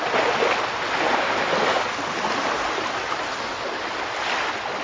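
Sea surf washing onto a pebble and rock shore: a steady hiss of water that swells a little about a second in and again near the end.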